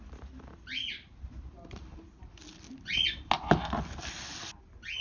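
A pet cockatiel giving short, loud whistled calls, three times, about every two seconds; the owner takes the calling as complaint at being ignored. About three and a half seconds in, a louder burst of crinkling from plastic bubble-wrap packaging being handled lasts about a second.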